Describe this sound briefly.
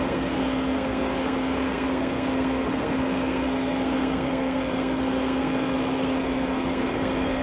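Steady machine hum at one constant pitch over a broad rushing noise.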